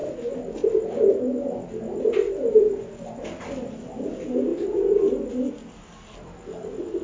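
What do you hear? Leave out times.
Pakistani Highflyer pigeons cooing.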